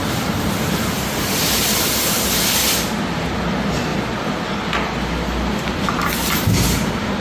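Statue packaging being handled: plastic wrap or foam rustling in swells, a few light clicks, and a thump about six and a half seconds in, the loudest sound.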